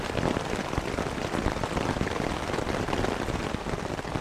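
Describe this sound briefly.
Heavy rain falling steadily.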